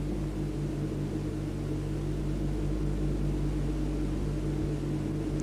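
A steady low hum with a hiss underneath, even throughout, with no distinct events.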